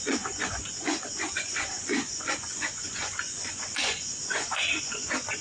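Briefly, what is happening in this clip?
Close-miked eating by hand: scattered wet smacks, clicks and chewing as fingers work rice and meat curry.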